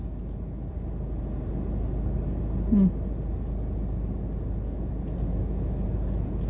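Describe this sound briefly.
Steady hum of a car's air conditioning running, heard inside the cabin.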